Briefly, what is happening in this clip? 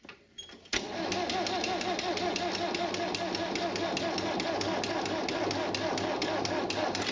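A UTB DT445 tractor's diesel engine is running.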